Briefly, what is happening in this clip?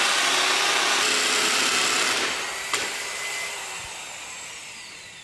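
Corded power drill boring into a concrete cinder block wall.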